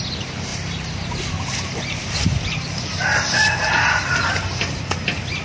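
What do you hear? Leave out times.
Wooden digging sticks knocking and scraping in hard soil, irregular sharp knocks.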